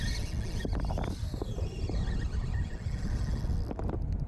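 Steady, rough low rumble of wind buffeting the microphone on a boat at sea, with a few sharp knocks about a second in and again near the end as the rod and spinning reel are handled during the fight with a fish.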